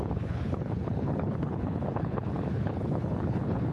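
Wind buffeting the microphone: a steady rumbling, crackling rush.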